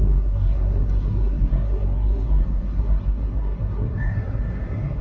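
Steady low rumble of road and engine noise heard from inside a moving car. A brief faint high-pitched tone comes about four seconds in.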